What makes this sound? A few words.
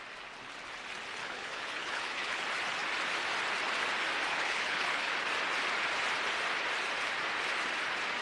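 applause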